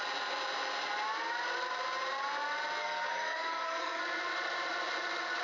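Acer 17" x 60" E-series geared-head engine lathe running in its high gear range as its variable-speed inverter drive is turned up, spindle speed climbing from about 590 to about 1,150 RPM. A steady machine hum with a whine that rises in pitch as the speed increases, climbing in stages from about a second in.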